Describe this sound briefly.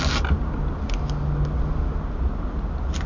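Hands working duct tape onto a laminating-film pouch.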